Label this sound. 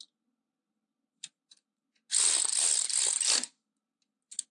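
ratchet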